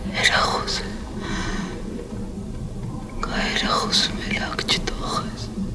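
Whispered speech in two short spells, one about half a second in and a longer one from about three and a half seconds in, over a faint steady low hum.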